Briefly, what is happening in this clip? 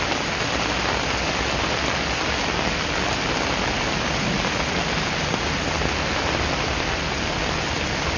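Steady rain falling on a wet paved yard and on plant leaves: an even, unbroken hiss of splashing drops.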